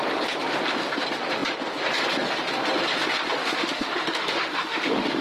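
Gravel and small stones rattling against the underside and wheel arches of a Mitsubishi rally car driven fast on a loose gravel stage, heard from inside the cabin as a loud, dense hiss of countless small clicks over the engine.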